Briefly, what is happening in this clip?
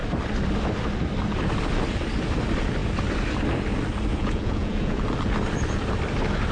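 Wind rushing over the handlebar-mounted camera's microphone while an electric mountain bike rolls along a dirt trail, with steady tyre and bike rattle noise and scattered small clicks from the trail surface.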